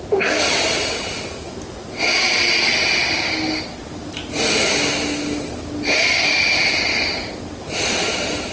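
A person breathing slowly and audibly during a held yoga pose: five soft breaths, inhales and exhales in turn, each about a second and a half long.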